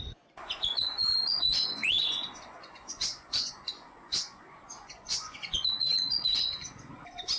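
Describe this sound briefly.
Malaysian pied fantails calling at their nest: repeated bursts of high, squeaky chirping phrases.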